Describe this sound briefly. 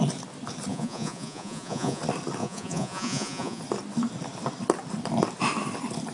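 English bulldog licking a plastic bottle: faint, irregular wet licks and tongue smacks.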